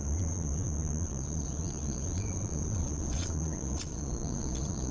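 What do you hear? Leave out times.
Steady, high-pitched insect drone that holds one unbroken tone throughout, over a low rumbling background. A few light clicks and knocks are scattered through it.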